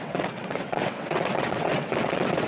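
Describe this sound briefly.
Aerial fireworks shells bursting in quick succession, a dense, continuous crackle of many bangs with no break.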